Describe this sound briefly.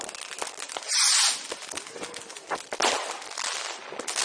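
Firecrackers going off in rapid crackling volleys.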